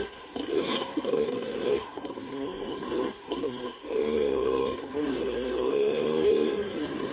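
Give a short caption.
Beta 300RR single-cylinder two-stroke enduro bike's engine revving up and down over and over as it is ridden, the throttle constantly opened and closed.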